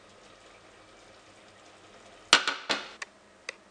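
Cookware knocking against the hob: two sharp clanks about half a second apart, a little past halfway, then two light clicks, over a faint steady hiss.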